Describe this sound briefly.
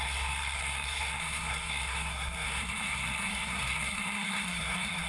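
BMW F800GS parallel-twin engine running at a steady cruising speed, with wind rushing past the camera.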